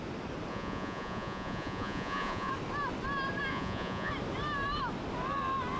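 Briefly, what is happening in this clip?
Ocean surf washing onto a sandy beach with wind buffeting the microphone, a steady rushing noise.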